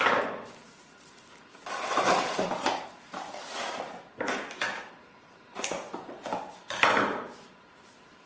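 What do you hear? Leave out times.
Irregular rustling and scraping bursts of hands trussing a raw chicken with kitchen string on a plate.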